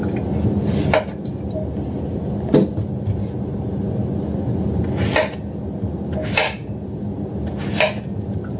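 Kitchen knife slicing a peeled hairy melon (chi qua) into thick rounds, each cut ending in a sharp knock of the blade on the cutting board: five knocks, one every one to two and a half seconds.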